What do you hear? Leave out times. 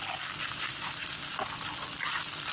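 Poha (flattened rice) frying in ghee in a stainless steel kadai while being stirred with a silicone spatula: a steady sizzle mixed with scrapes and clicks.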